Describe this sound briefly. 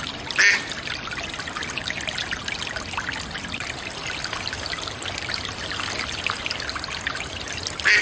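Mallard ducks quacking: six short, single quacks spaced irregularly over a steady trickle of water.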